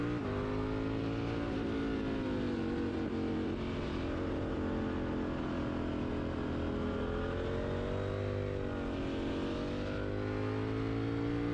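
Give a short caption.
KTM 890 Duke's parallel-twin engine heard from the rider's position while riding, its pitch climbing under throttle and dropping off repeatedly as the bike accelerates and slows through a run of bends.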